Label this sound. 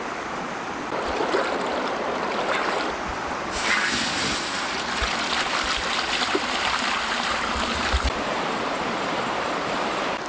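pouring water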